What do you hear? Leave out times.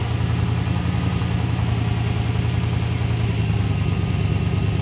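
Cobra replica's Mustang-donor engine running through its newly fitted side-exit exhaust pipes, idling steadily.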